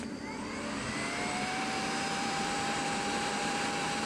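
Electric heat gun switched on with a click, its fan motor whining up to speed over about a second, then blowing steadily.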